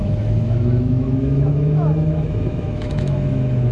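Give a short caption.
Car engines revving up and easing off as cars drive past one after another.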